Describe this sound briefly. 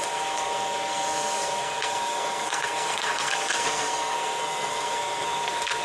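Scattered small clicks and taps of hands handling and smoothing modeling compound along the belly seam of a walleye skin mount, over a steady background hum.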